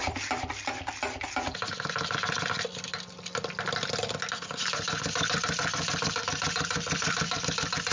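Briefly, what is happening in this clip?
Metal whisk beating an egg and cornflour batter in a glass bowl, a fast, continuous clicking and rattling of wire against glass.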